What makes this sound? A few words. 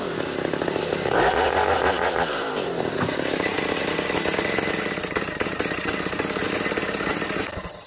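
chainsaw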